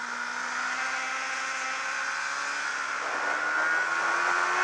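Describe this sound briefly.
Suzuki GSX-R600 inline-four race engine heard from an onboard camera on the bike, with wind rushing past.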